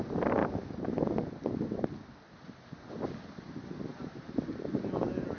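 Indistinct voices of several people talking, with wind buffeting the microphone. There is a brief lull about halfway through.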